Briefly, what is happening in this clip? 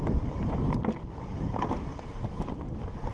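Trek Slash 8 full-suspension mountain bike riding down a rocky trail: a steady rush of wind on the camera microphone over tyres rolling on loose stone, with frequent sharp knocks and rattles from the bike over the rocks.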